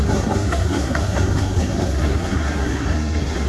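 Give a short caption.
Union Pacific freight train's tank cars and covered hoppers rolling past on the rails: a loud, continuous rumble that holds steady throughout.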